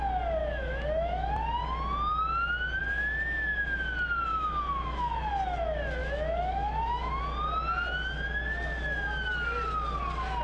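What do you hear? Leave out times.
Emergency vehicle siren in a slow wail.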